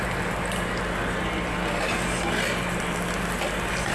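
Egg-and-noodle omelette frying in a pan: a steady sizzle with faint scattered pops and a small click near the end, over a low steady hum.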